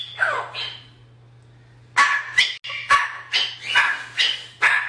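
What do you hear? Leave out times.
A yellow-crested white cockatoo squawking and talking in a run of short, harsh calls.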